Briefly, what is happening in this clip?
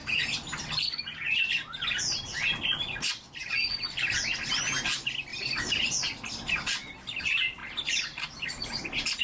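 Pet cage birds, budgerigars and crossbills, chirping and chattering together: a continuous stream of many short overlapping chirps, squawks and warbling calls.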